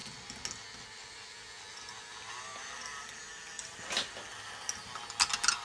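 K'nex ball machine running: the plastic lift mechanisms, driven by small electric motors, keep up a steady mechanical whirr while plastic balls click and clatter along the track, with a cluster of sharp clicks near the end.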